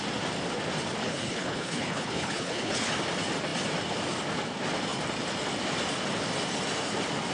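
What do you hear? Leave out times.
A train rolling through the station's tracks and points.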